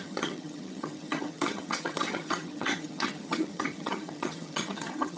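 A spoon stirring a thick chocolate mixture in a glass bowl, clinking lightly against the glass about three times a second in an uneven rhythm, over a faint steady hum.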